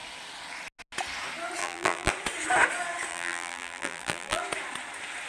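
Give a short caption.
Spiced curry gravy sizzling in a steel kadai on a gas flame, with a metal spatula stirring and scraping against the pan.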